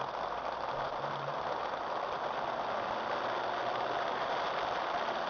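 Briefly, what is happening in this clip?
Steady rush of heavy rain on a Jeep Wrangler and spray from its tyres on the wet road, heard inside the cabin while driving, with the engine running underneath.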